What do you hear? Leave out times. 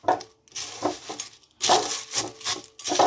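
Silicone spatula stirring cornflakes coated in melted chocolate in a glass bowl: repeated rustling, scraping strokes of the flakes against the glass.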